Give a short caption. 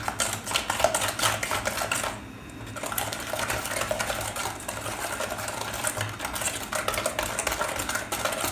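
Eggs being beaten by hand with a whisk in a stainless steel bowl.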